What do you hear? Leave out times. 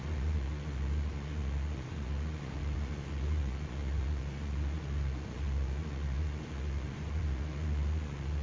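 Stationary diesel train idling at the platform.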